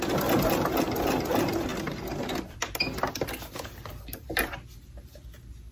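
Pfaff Ambition computerized sewing machine running, stitching a long straight basting stitch (length 4.5) through stretch knit fabric; it runs for about the first two and a half seconds, then stops, and a couple of light clicks follow.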